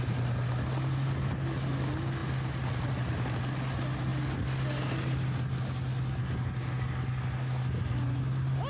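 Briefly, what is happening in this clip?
Snowmobile engine running at a steady drone while towing a toboggan, heard from the toboggan behind it with wind and snow rush on the microphone.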